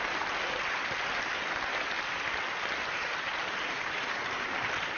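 Audience applauding steadily and loudly.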